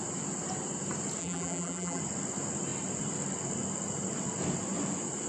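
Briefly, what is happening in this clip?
A cricket trilling steadily, a continuous high-pitched tone.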